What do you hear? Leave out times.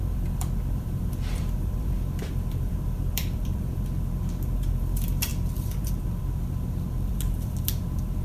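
ECG electrode pads being handled and pressed onto skin: scattered light crinkles and clicks over a steady low hum.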